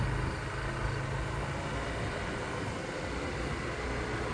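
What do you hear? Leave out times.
Motor vehicle noise.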